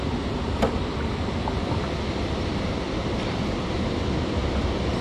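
Steady outdoor rushing noise, with one sharp click a little under a second in and a few faint ticks after it.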